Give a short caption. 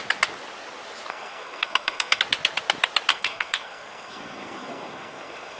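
Wooden carver's mallet tapping a chisel into the wood of a living tree trunk.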